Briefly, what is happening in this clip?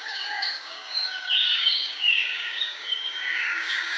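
Birds chirping: many short, quick calls overlapping throughout.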